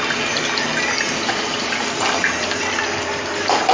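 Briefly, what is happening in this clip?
A cocktail being poured in a thin stream from a stainless steel cocktail shaker into a martini glass, a steady trickle of liquid.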